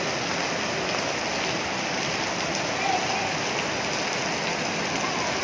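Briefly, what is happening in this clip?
Heavy rain pouring steadily onto a brick-paved road and the trees around it, an even, unbroken hiss.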